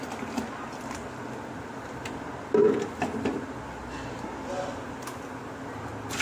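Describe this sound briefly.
Ground raw-mango juice being strained through a steel mesh strainer into a steel bowl: faint liquid trickling.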